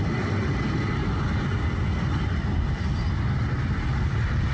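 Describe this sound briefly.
Boeing 737-800's CFM56-7B turbofan engines at takeoff thrust during the takeoff roll: a loud, steady jet rumble.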